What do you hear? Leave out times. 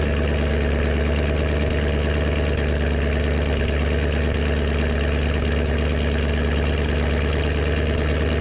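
2016 Chevrolet Camaro SS's 6.2-litre LT1 V8 idling steadily through its stock exhaust, heard at the tailpipes.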